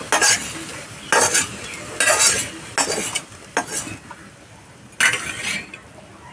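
Metal spatula scraping fried garlic, ginger, onion and green chillies in mustard oil out of a kadai into a steel plate: a series of short, sharp metal scrapes and clinks, roughly one a second, with a quieter gap a little past the middle.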